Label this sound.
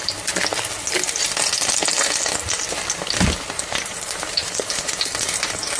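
frying food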